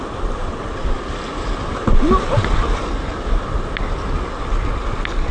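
River rapids rushing past a kayak, heard as a steady, faint wash of water. A brief louder sound comes about two seconds in, followed by two sharp clicks over a second apart.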